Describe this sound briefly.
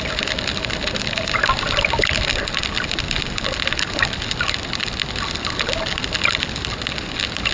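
Underwater sound picked up by a camera on a reef.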